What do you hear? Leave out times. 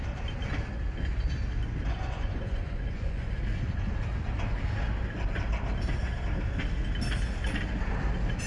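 CSX freight train's cars rolling steadily past: a continuous low rumble with the clicking of wheels over rail joints.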